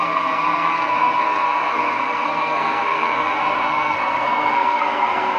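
Sound decoder in an OO gauge Dapol Class 68 model locomotive playing a JMC recording of the Class 68's diesel engine through its EM1 and bass-enhancer speakers. The engine note is steady and eases slightly lower as the model runs along the track.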